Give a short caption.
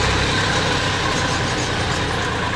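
Eicher 380 Super DI tractor's three-cylinder diesel engine running steadily while driving, heard from the driver's seat.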